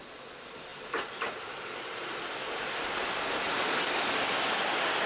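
Train running on rails, its noise growing steadily louder, with two sharp clicks about a second in.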